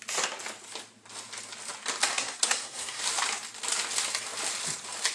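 Brown paper meal-kit bag crinkling and rustling as it is opened and rummaged through by hand, an irregular run of papery crackles.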